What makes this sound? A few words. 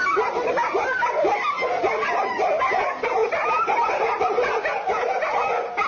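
dog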